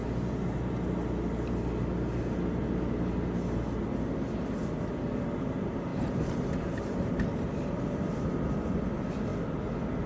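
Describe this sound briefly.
Car cabin noise while driving: a steady low rumble of tyres and engine.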